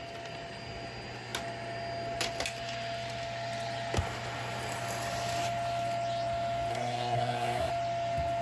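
A Shark vacuum cleaner running as it is pushed over a rug: a steady motor hum with a high whine. A few sharp clicks come between about one and four seconds in.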